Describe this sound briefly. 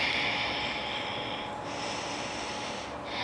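A woman's slow, even breathing, plainly audible as a soft hiss.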